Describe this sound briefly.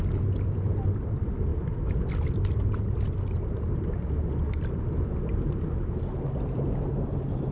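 Steady low rumble of wind buffeting the camera microphone.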